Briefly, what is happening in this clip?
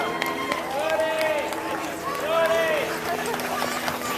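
Excited sled dogs yelping and barking in repeated short rising-and-falling calls as a team runs past, with spectators' voices mixed in.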